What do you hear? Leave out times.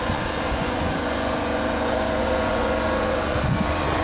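Honda Acty HA4 kei truck's small three-cylinder engine idling steadily, with a few low knocks and rumbles of handling on the microphone.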